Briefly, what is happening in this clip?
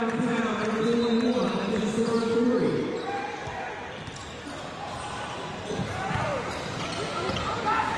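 Live gym audio of a basketball game: a ball bouncing on the hardwood court amid players' and spectators' voices calling out, with echo from the large hall.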